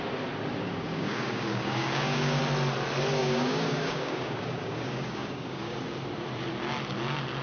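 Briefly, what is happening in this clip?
Grave Digger monster truck's supercharged V8 engine revving as it is driven on the dirt.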